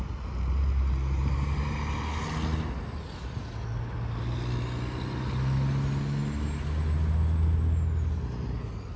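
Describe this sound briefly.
Diesel semi-truck engines running as heavy trucks pass on a highway, the engine note stepping up and down repeatedly.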